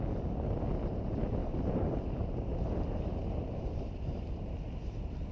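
Wind buffeting the microphone of a camera riding along on a moving bicycle, a loud, steady rushing rumble.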